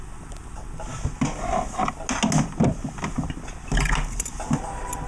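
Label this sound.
handling noise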